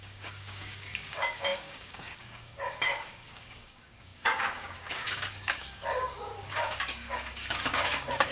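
Hands scraping and smoothing wet cement mortar on a stove top, with a dog barking now and then.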